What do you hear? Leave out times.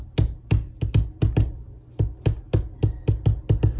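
Cotton swab tapped again and again onto cardstock to stipple paint.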